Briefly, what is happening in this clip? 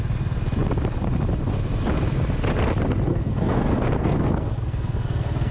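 Motorcycle engine running steadily as it rides along, carrying several riders, with wind rushing over the microphone in gusts.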